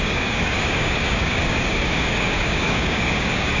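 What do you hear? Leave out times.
Steady rush of whitewater pouring over Baby Falls, a rock-ledge waterfall on the Tellico River, loud and unbroken.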